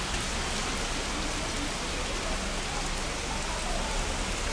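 Heavy rain pouring down on a flooded street: a dense, steady hiss.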